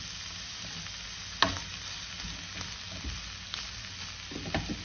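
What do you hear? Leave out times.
Bamboo shoots, zha cai and scallions stir-frying in oil in a nonstick frying pan: a steady loud sizzle with the scrape of a wooden spatula turning the food.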